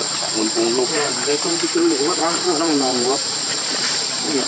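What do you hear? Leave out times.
Steady high-pitched insect drone.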